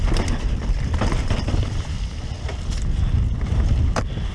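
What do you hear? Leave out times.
Mountain bike descending a dirt trail: wind buffeting the microphone and tyres rumbling over the ground, with a few sharp knocks and rattles from the bike over bumps.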